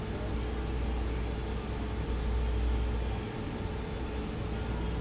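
Steady machine hum and whir of a CNC tool grinder running, a constant low drone with a steady tone over it, while it handles a carbide insert between grinding cycles.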